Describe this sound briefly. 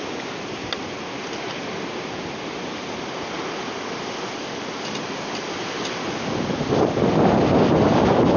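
Steady wash of sea surf and wind.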